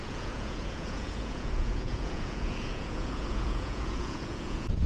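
Strong wind blowing over the microphone: a steady rush of noise with a heavy low rumble from the gusts, easing slightly in the middle and picking up again near the end.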